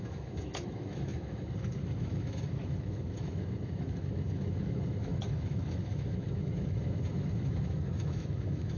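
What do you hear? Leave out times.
Inside a car's cabin while it drives slowly: a steady low engine and road rumble, with a couple of faint clicks.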